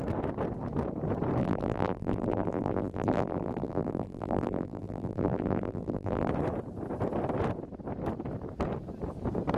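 Wind blowing across the microphone: a low, rushing noise that rises and falls with the gusts.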